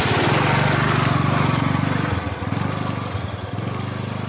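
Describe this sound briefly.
TVS Wego scooter's small single-cylinder engine running as it rides through thick mud.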